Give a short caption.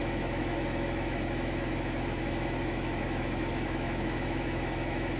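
A steady, unchanging hum that keeps the same level throughout, with no knocks or breaks.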